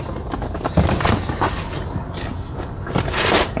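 Cardboard box being handled and slid out of its outer cardboard sleeve: low rustling with a few brief scrapes and knocks, two about a second in and two more past the three-second mark.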